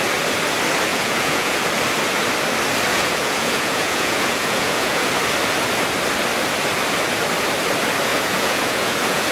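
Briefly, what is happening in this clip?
River rapids rushing through rocky chutes.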